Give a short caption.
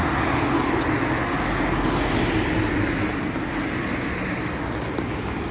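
A motor vehicle passing by.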